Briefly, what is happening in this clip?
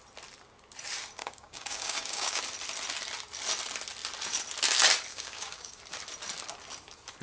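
Plastic wrap and a small plastic bag crinkling as they are peeled off and handled, with the metal bolts inside the bag clinking.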